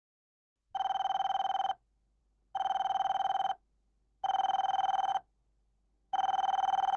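Mobile phone ringing with an old-style telephone ring: four rings of about a second each, evenly spaced, each with a fast trill.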